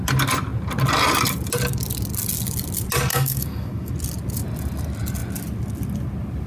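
A pearl necklace rattling and clicking as it is pulled out of a table-top box, with a single sharp knock about three seconds in; after that only faint ticks.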